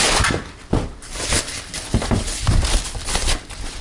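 Laptop packing material being handled: foam end pieces pulled off and a soft wrapping sleeve rustling and crinkling. A few dull knocks come through, the strongest a little under three seconds in.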